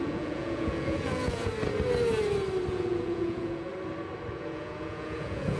Brands Hatch GP Circuit, West Kingsdown, Longfield, UK - WSB 2003 ... Supersports ... FP ...
WSB 2003 ... Supersports ... free practice ... one point stereo to minidisk ... date correct ... time not so ..?